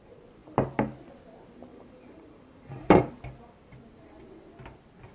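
A few sharp knocks and clinks as a drinking glass is set down and rice is picked up by hand from a stainless steel thali. Two quick knocks come about a second in and a louder one about three seconds in.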